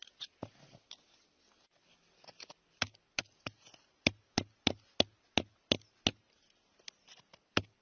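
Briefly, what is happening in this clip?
A metal rod picking and tapping at stony soil.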